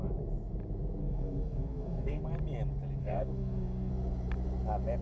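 Audi R8's engine running steadily at low revs while cruising slowly, heard from inside the cabin.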